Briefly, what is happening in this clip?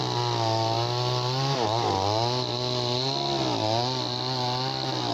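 58cc two-stroke chainsaw with a 20-inch bar running under load while sawing wood. Its engine note rises and falls over and over as it works through the cut.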